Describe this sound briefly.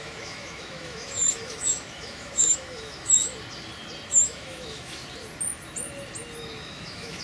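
Winter wrens at a nest box calling.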